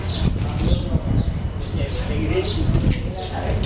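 Indistinct background chatter from several people, with repeated short bird chirps that drop in pitch, each lasting a fraction of a second.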